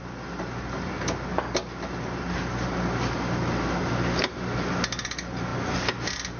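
Hand ratchet on a long extension working an exhaust mid-pipe bolt under a car: scattered sharp metal clicks and clanks, some in quick runs near the end, over a steady low hum.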